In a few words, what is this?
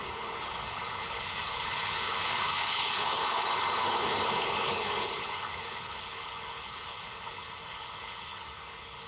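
car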